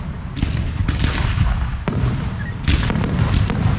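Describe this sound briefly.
Fireworks display.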